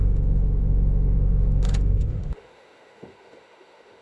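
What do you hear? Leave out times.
Toyota Land Cruiser 4x4 engine running, heard from inside the cabin while driving slowly across gravel, with a few sharp knocks and rattles.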